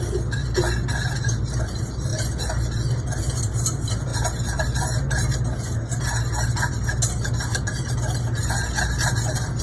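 A whisk ticking and scraping against the inside of a metal saucepan as dry ingredients are whisked together. It makes a busy run of light, irregular clicks, with one sharper knock just after the start.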